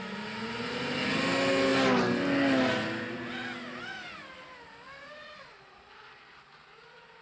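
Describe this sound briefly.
FPV drone motors and snowmobile engines passing, their pitch rising and falling with throttle.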